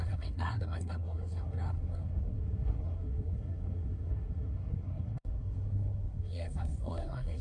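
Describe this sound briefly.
Steady low rumble of a car driving along a road, heard from inside the cabin, with a voice over it in stretches.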